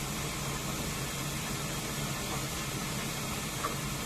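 Steady hiss with a faint low hum underneath; no distinct sound stands out.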